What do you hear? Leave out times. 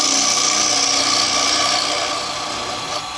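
Carbide turning tool cutting the inside of a spinning wooden bowl on a lathe.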